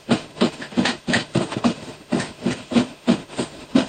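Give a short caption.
Cat lapping water from a thin stream running from a kitchen tap.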